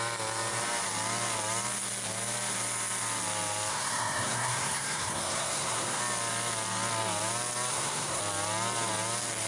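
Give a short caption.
Petrol chainsaw running while it cuts wood, its engine pitch rising and falling continuously as the load changes.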